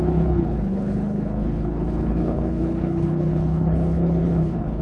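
Chevrolet Camaro's engine accelerating, heard inside the cabin: the engine note climbs, drops at a gear change about half a second in, climbs steadily again, then drops at another shift about four and a half seconds in, over a steady low road rumble.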